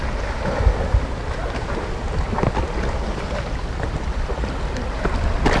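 Breeze buffeting the microphone with a low rumble over a steady rush, and small lake waves lapping against the rock shore. A few light scuffs of footsteps on rock are scattered through it.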